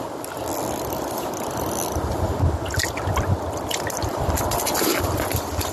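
Water splashing and sloshing in a hole in the ice as a hooked crappie is pulled up through it, with a few sharp clicks and the loudest splash a little after four and a half seconds in.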